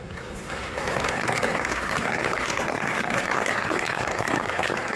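Audience applauding: many hands clapping, starting suddenly about a second in and continuing steadily.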